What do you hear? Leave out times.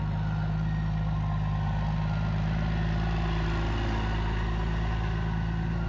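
Cummins turbo-diesel of the Firepunk Anteater drag truck idling steadily at close range.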